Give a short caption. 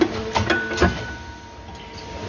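APS RPS-504 plate punch line at work.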